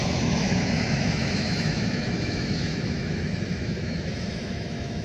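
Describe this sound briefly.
An electric passenger train passing and moving away.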